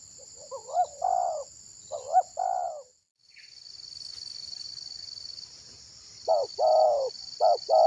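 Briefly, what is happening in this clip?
Spotted doves cooing: a few coos.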